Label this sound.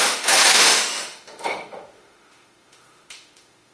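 impact wrench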